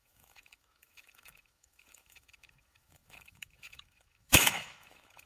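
A single loud shot from a Franchi Affinity 20-gauge shotgun about four and a half seconds in, with a short ringing tail. Before it, faint crunching of footsteps through dry grass.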